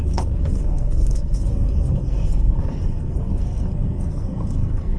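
Road and engine noise inside a moving car: a steady low rumble, with a few faint clicks.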